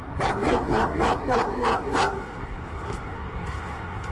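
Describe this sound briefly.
A dog barking in two runs of quick, repeated barks.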